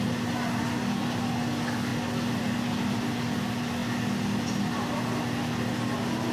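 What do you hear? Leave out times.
Steady low mechanical hum, like ventilation or pump machinery.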